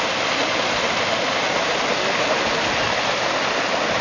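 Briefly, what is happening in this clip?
Waterfall cascading down rock steps into pools: a steady, even rush of falling water.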